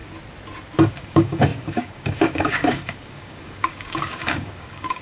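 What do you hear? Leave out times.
Soft, scattered taps and scrapes of fingers gathering grated lemongrass on a wooden cutting board and dropping it into a plastic blender cup.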